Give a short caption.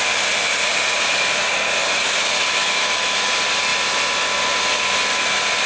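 Pressure washer spraying through a foam cannon fitted with a 1.1 mm orifice: a steady hiss of foam jetting out, with a steady high whine underneath.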